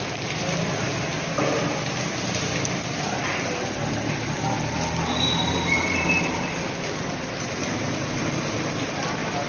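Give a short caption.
Indistinct voices of people talking in the background over a steady noise.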